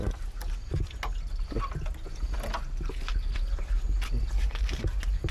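Scattered light clicks and knocks over a steady low rumble.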